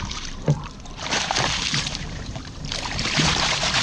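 Water splashing and sloshing against a fishing kayak in two spells of about a second each, with a sharp knock just under a second in.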